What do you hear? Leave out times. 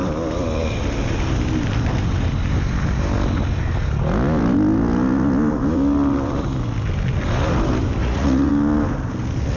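KTM motocross bike engine revving hard and easing off again and again as the rider accelerates, shifts and brakes around the track.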